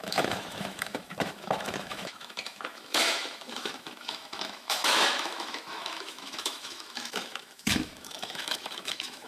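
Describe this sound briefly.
Stiff clear plastic clamshell packaging being wrenched and pried open by hand: a run of crackles and crinkles broken by several loud, sharp cracks and one dull knock.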